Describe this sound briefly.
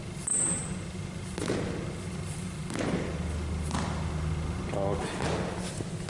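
Basketball bounces and a player's jab steps landing on a hardwood gym floor.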